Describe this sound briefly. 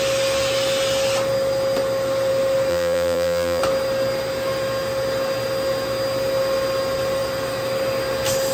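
Dyson DC14 upright vacuum cleaner running on carpet, its motor giving a steady whine over the rush of suction.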